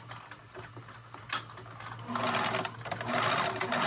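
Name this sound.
sewing machine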